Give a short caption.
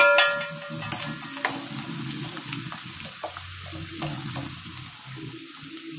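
Ginger frying in hot coconut oil with popped mustard seeds in a pan, a steady sizzle.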